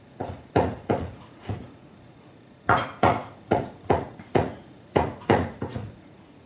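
Chinese cleaver chopping barbecued pork on a wooden cutting board: a series of sharp knocks, a handful at the start, a short pause about one and a half seconds in, then a quicker run of about three chops a second.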